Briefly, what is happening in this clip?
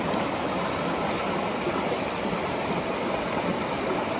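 Shallow, rocky mountain stream running steadily over stones.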